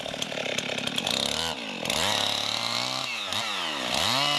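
Chainsaw running while bucking a felled incense cedar log, its engine pitch dipping and recovering about three times.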